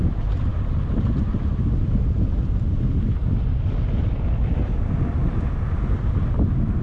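Wind buffeting an action camera's microphone during a mountain bike ride: a steady, loud low rumble with no letup.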